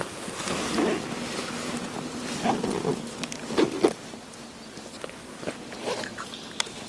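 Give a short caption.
A herd of camels at a desert water pool grunting and bellowing.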